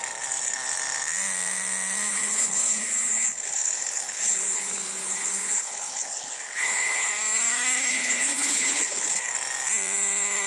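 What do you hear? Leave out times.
Radio-controlled car driving back and forth.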